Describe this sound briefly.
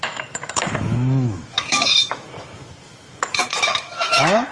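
Scattered clinks and knocks of a small glass oil cup and a nonstick wok on a gas stove's metal grate as oil is poured in and the wok is lifted and tilted to spread it.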